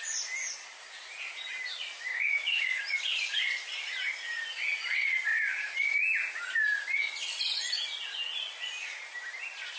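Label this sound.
birds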